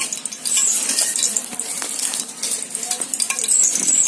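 Hot ghee sizzling and crackling in an aluminium kadai, a dense run of small pops and crackles.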